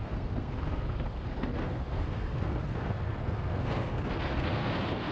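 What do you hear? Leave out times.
Loud, steady wind buffeting on the microphone over a low rumble from a moving vehicle.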